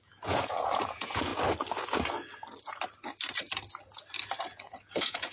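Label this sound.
water drip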